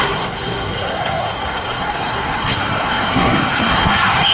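Road racing bicycles swishing past at speed: one at the start, then two more going by together near the end, with a rising rush of tyre and wind noise. A few short high beeps sound at the very end.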